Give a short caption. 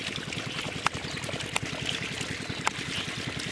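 Water running steadily and trickling through a channel cut in a mud bank into a plastic crate fish trap.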